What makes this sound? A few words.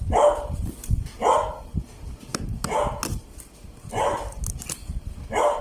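dog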